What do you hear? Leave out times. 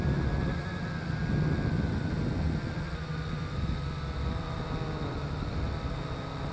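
MJX quadcopter's motors and propellers whining, heard close up from the camera on the airframe. The pitch rises and falls as the throttle changes, over a low rumble.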